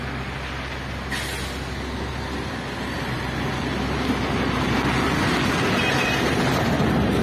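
A motor vehicle's engine and road noise, a steady low hum that swells to its loudest about six seconds in and then eases off, as a vehicle passes.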